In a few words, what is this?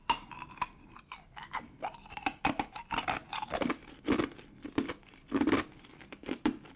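ice chewing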